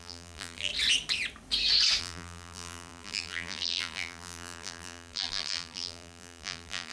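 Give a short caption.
Pet budgerigars warbling and chattering: a near-continuous run of quick chirps, squeaks and clicks, with a couple of short pauses.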